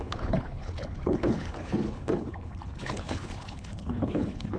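Irregular knocks and rustles of handling aboard a small fishing boat, over a steady low rumble.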